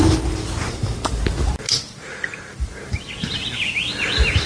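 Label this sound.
cannon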